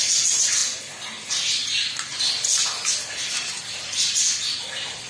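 Plum-headed parakeet bathing in a shallow steel plate of water, splashing and fluttering its wet wings in short bursts about once a second.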